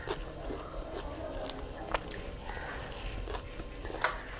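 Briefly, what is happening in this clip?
Close-miked eating of crunchy chatpate, a spiced puffed-rice snack: crisp crunching and mouth sounds, with a metal spoon clicking against ceramic plates.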